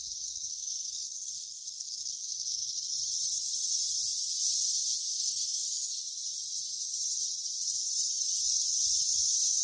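Cicadas buzzing in a steady, high-pitched chorus.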